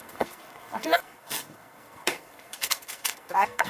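A series of light clicks and knocks from cookware being handled on a kitchen counter, with two brief wordless vocal sounds, one about a second in and one near the end.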